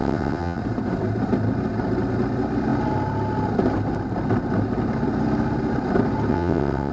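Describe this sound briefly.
Adventure motorcycle engines running at low speed on a dirt track, steady throughout, with the pitch rising and falling gently as the throttle changes.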